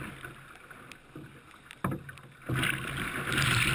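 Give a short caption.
Rough sea water splashing and washing over a sea kayak's deck, heard up close from the boat.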